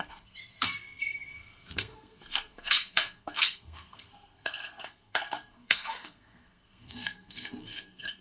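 Metal spoon scraping and clinking against a stainless steel pan as a thick, sticky sesame-peanut-jaggery mixture is scraped out into a steel plate: irregular scrapes and clinks, with brief pauses.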